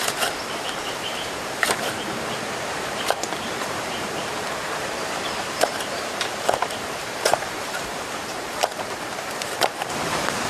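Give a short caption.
A wood fire crackles over a steady hiss, with scattered sharp pops and knife cuts on a wooden board, about a dozen clicks at uneven intervals.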